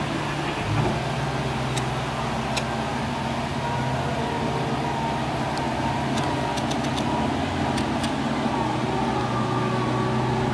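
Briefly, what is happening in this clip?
Steady hiss of a rain shower over a low, steady hum, with faint scattered ticks of drops.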